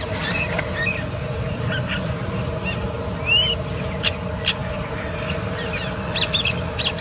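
Long-tailed shrike singing: a loose, varied run of short chirps, whistled notes that rise and fall, and a few sharp clicks, with the notes coming thicker near the end.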